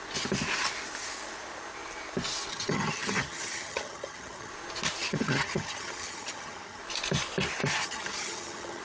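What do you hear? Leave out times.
Glossy photobook pages being turned and handled: scattered paper rustles and soft taps in small clusters, over a faint steady hum.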